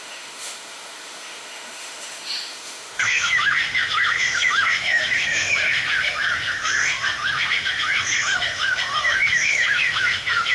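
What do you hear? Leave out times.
A dense chorus of many birds chirping.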